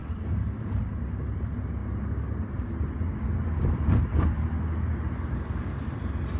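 Road noise from a moving car: a steady low rumble of engine and tyres, with a louder swell about four seconds in.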